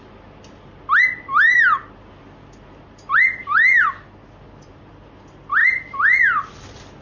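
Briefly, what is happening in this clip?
Pet cockatiels whistling.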